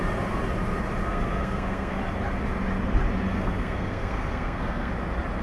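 Steady low rumble of a departing passenger train pulled by a Siemens Charger diesel-electric locomotive, fading into the distance and blending with road traffic. One brief thump comes about three seconds in.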